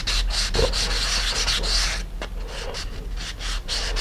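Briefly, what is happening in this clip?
Balsa fin parts sealed with super glue being re-sanded on sandpaper wrapped around a sanding block: quick back-and-forth scraping strokes.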